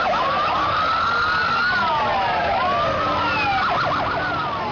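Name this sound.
siren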